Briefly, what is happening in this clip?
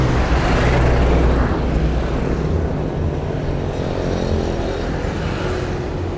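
Street traffic: motorbikes and cars passing close by, over a steady low engine hum.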